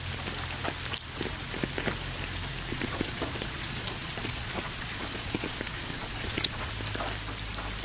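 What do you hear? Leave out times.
Steady rain falling, with many sharp drop ticks over an even hiss.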